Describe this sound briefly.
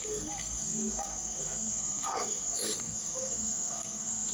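Steady high-pitched trilling of crickets.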